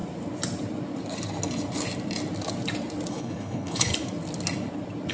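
Fingers tearing and picking apart smoked fish on a plate, with scattered small clicks and crackles, the sharpest about three and a half seconds in, and some chewing, over a faint steady hum.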